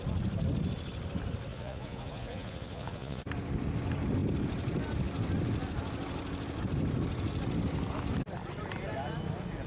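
Indistinct background voices over a steady low rumble. The sound breaks off abruptly twice, at edit cuts.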